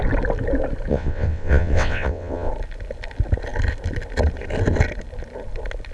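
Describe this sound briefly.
Water sloshing and gurgling.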